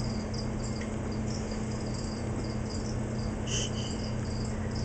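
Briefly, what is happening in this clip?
Crickets chirping steadily in short, high, irregular pulses over a low electrical hum.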